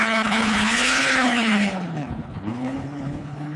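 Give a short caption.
Citroën AX hill-climb race car driven hard up a mountain road, its engine note loud and repeatedly rising and falling as it climbs and drops through the revs.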